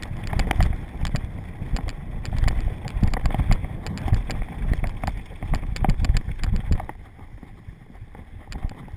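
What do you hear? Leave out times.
Downhill mountain bike ridden fast over a dirt and gravel trail: steady tyre and rolling noise with a low rumble, with many rattles and knocks from the bike over bumps.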